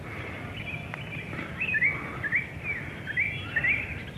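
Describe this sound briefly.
Small birds chirping.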